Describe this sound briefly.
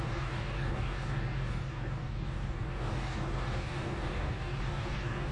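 Small fishing boat's engine running steadily with a constant low hum, with water washing along the hull as the boat moves.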